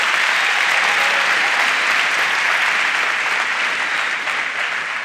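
Large audience applauding, steady clapping that begins to die away near the end.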